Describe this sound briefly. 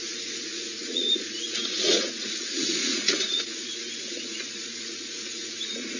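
Outdoor bush ambience.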